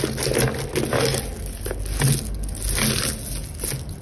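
A heap of costume jewellery being rummaged through by hand: beads, chains and metal trinkets clicking and rattling against each other in small irregular clatters.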